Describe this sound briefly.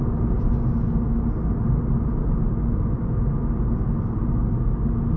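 Cabin sound of a 2024 Volkswagen Golf's 1.5 TSI four-cylinder petrol engine and tyres while driving: a steady low rumble whose engine note shifts slightly up and down.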